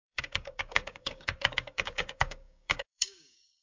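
Rapid typing key clicks, about seven a second, for about two and a half seconds, then a few separate clicks near the end.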